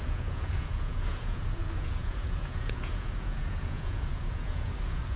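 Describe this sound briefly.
Steady low rumble of a ship's below-deck machinery and ventilation.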